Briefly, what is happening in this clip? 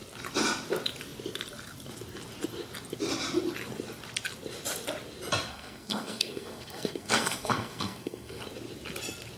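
A person eating a whole roast chicken by hand: chewing and picking the meat apart, with many scattered short clicks and taps.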